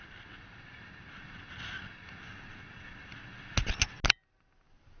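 Steady road and wind noise of riding a bicycle along a highway shoulder. Just before the four-second mark come several loud sharp clicks and knocks as a hand handles the camera, and the sound cuts out briefly.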